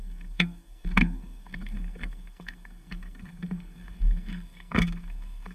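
Recumbent trike pulling away: the chain and crankset click and rattle as it is pedalled, with a few sharp clacks, over a low rumble of tyres rolling on concrete.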